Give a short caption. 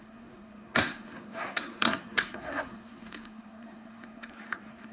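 Plastic opening pick prying the back cover off a Huawei Y5P smartphone: scattered sharp clicks and snaps as the cover's clips come loose around the edge, over a faint steady hum.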